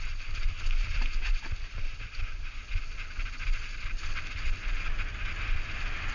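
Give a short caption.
Wind buffeting a helmet-mounted camera's microphone as a Propain Tyee enduro mountain bike rolls fast down a leaf-covered dirt trail. A steady low rumble runs under a rushing noise of tyres on leaves and dirt that swells and eases with speed.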